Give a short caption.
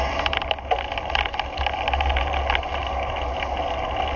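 Continuous ride noise from moving along an asphalt path: a low wind rumble on the microphone and a steady hum from wheels on the pavement, with scattered light clicks and rattles.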